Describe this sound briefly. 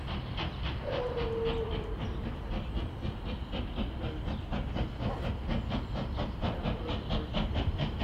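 Steam locomotive working a train toward the listener, its exhaust beating in a rapid, even rhythm with steam hiss, growing steadily louder as it approaches.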